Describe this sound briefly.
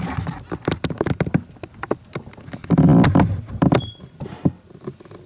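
Cloth and paper-towel bedding rustling in a plastic tub, with knocks and bumps from handling.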